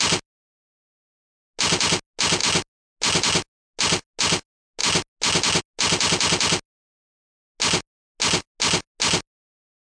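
Computer keyboard keystrokes typing out a filename: irregular runs of sharp clicks, with dead silence between the runs.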